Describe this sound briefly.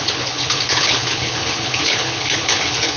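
LEGO Technic great ball contraption modules running in a loop: plastic balls clatter and click continuously through the conveyors, steppers and tippers over the steady whir of the motors and gear trains.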